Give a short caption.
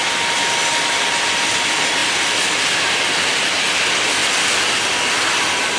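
A freight train of open coal wagons rolls slowly past behind a BR232 diesel locomotive, its wheels clanking rhythmically over the rail joints.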